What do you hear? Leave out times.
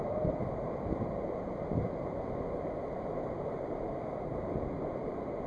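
Mountain stream rushing down a rock cascade in a narrow canyon: a steady, even rush of water.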